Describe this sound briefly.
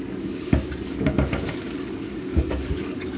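Kitchen clatter: pots, utensils and a knife on a wooden cutting board knocking now and then.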